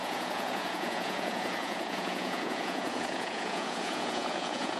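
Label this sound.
helicopter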